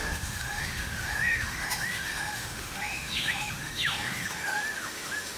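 Birds calling in rainforest: many short, repeated chirping notes, with two brief hissy calls a little past the middle.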